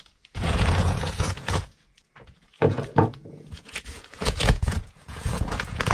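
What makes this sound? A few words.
cardboard box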